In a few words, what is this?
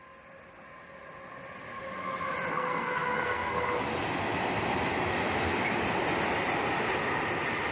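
freight train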